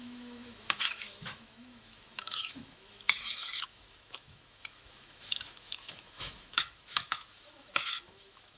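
Metal spoon scraping and clinking against a plate in short, irregular strokes as rice is scooped up.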